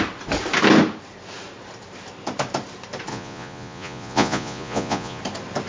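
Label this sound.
keyboard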